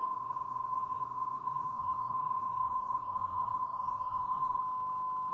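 Steady 1 kHz line-up test tone, one unbroken pitch, the reference tone that accompanies colour bars at the head of a video tape for setting audio levels.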